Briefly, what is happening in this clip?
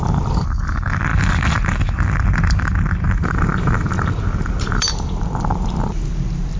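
Coffee poured from a stovetop moka pot into a wooden kuksa cup.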